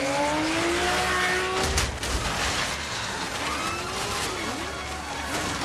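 A sports car engine revving with its tyres spinning, its pitch rising steadily for about two seconds. Then comes a crash of impacts and flying debris as the car smashes through. After that the engine runs on with its pitch wavering up and down, and there is tyre skidding.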